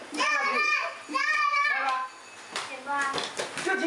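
Speech only: lively, high-pitched voices talking, with a short lull a little past the middle.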